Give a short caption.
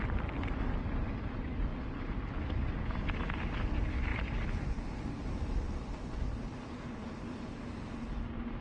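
Mountain bike riding down a rough trail: a steady rumble of tyres on the ground and rattle of the bike, with wind noise on the action camera's microphone.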